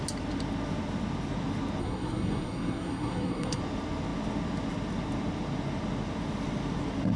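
A ratchet with a Torx bit loosening the drain plug on a truck air-dryer housing: a couple of faint ticks, then two sharp metallic clicks near the end, over a steady low mechanical hum.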